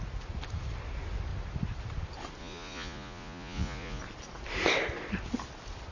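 Two dogs, an adult Great Pyrenees and a brown dog, playing on grass: faint scuffling of paws and bodies, with a few light clicks and one short rushing noise about five seconds in.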